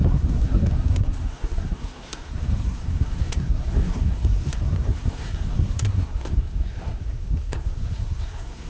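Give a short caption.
Wind buffeting the microphone of a camera on a moving mountain bike.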